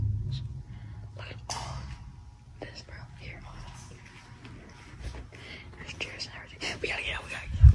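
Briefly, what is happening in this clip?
Hushed whispering voices, in short breathy bursts.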